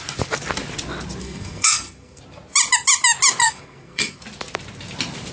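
Squeaky dog toy being bitten: one squeak about one and a half seconds in, then a quick run of about seven short, high squeaks, and one more a moment later.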